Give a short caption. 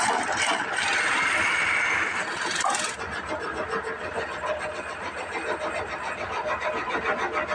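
Wood lathe running, with a hand turning tool cutting into the spinning wooden blank in a loud rasping cut.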